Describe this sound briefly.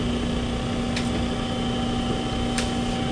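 Steady electrical hum over a constant hiss.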